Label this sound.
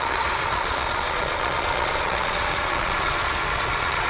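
truck engine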